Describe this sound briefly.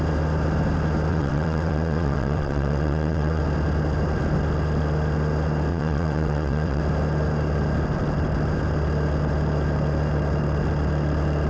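Suzuki DL650 V-Strom's V-twin engine running at an even cruise, with wind and road noise over it.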